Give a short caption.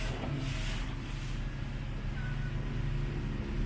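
Small passenger boat's engine running steadily under way.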